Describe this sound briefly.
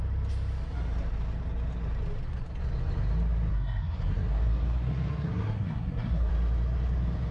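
Caterpillar C15 twin-turbo diesel of a semi-truck heard from inside the cab, running with a deep, steady drone as the truck pulls away under a heavy load of poles. The engine note dips briefly a few times.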